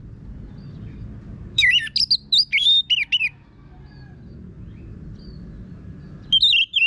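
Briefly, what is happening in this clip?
Orange-headed thrush singing with a rough voice: two short rising calls.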